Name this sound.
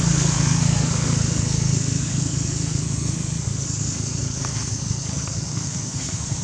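motor vehicle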